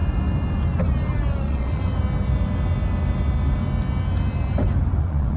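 Audi A4 Cabriolet soft-top mechanism running as the roof closes: a steady electric pump whine whose pitch drops slightly about one and a half seconds in. Sharp clicks come just after half a second in and again near the end.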